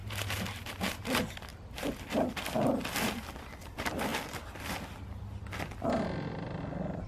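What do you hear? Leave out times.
Black plastic bin bag crinkling and rustling under a Tibetan spaniel puppy's paws as it plays at a raw beef bone, with short low growls from the puppy several times.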